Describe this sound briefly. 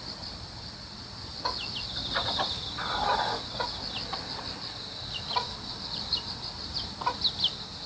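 Chicks peeping.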